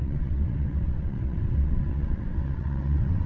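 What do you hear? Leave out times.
Steady low road and engine rumble of a car driving along at speed, with tyre noise and no breaks.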